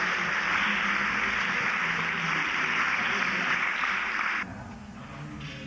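Audience applauding steadily, cutting off abruptly about four and a half seconds in, after which faint voices in a room are heard.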